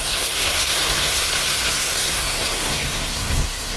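Diced vegetables and salami frying in a cast-iron Dutch oven: a steady sizzle with faint crackles.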